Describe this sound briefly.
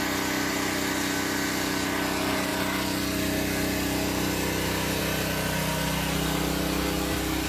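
Small gasoline engine of a pressure washer running steadily, its pitch holding level with only slight wavers.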